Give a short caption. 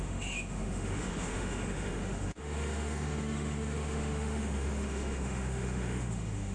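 Wind and road noise from filming on the move among large BMW GS adventure motorcycles.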